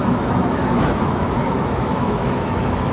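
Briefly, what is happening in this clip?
Original-series Milan Metro Line 1 train pulling out of an underground station and running past.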